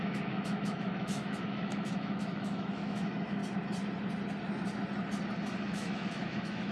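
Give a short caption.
Diesel freight locomotives running with a steady low drone as the train moves slowly past.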